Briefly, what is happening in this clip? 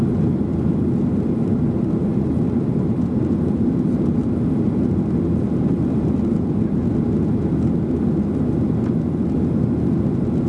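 Steady cabin noise inside a Boeing 737-800 in flight shortly after takeoff: the constant low rumble of its CFM56-7B engines and airflow over the fuselage, with no change in level.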